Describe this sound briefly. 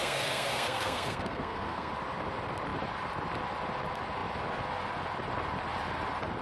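Stock exhaust of a 2003 Chrysler Town & Country's 3.8-litre V6, heard at the tailpipe while the minivan drives, mixed with wind and road rush.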